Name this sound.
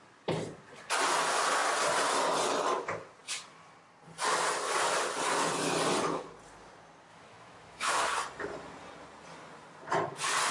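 trowel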